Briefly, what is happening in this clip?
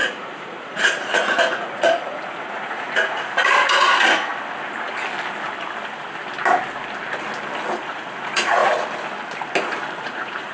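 Steel lid and ladle clinking and clattering against a steel cooking pot: the lid comes off.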